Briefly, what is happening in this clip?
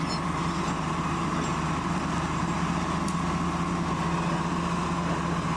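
The diesel engine of a 1979 Bantam 366C hydraulic excavator runs steadily at working speed while the boom, arm and bucket are worked and the upper body swings.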